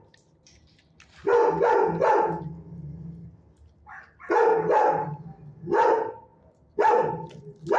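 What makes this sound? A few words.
dog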